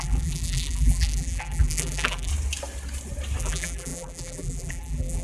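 Land Rover engine running low and steady as the vehicle pushes through bush, with brush and branches crackling, snapping and scraping against it.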